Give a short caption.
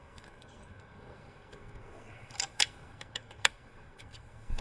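Light clicks of metal parts being handled.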